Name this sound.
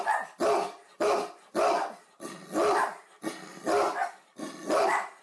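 dog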